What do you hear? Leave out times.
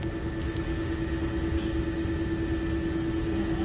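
Inside an SMRT C151 train braking to a stop at a station.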